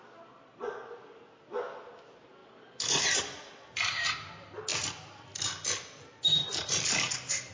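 A dog barking: a few softer yelps at first, then about two and a half seconds in, a run of louder barks roughly one a second, coming quicker near the end.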